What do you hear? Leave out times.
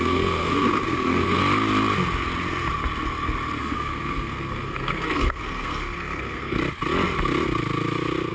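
Honda TRX450R quad's single-cylinder four-stroke engine running hard under race load, its pitch rising and falling with the throttle, heard close up from a mount on the quad. A few sharp knocks and some rattling come from the machine over rough ground.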